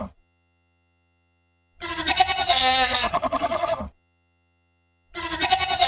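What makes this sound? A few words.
goat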